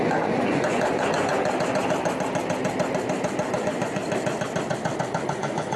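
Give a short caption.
Heavy earthmoving machinery working rocky ground.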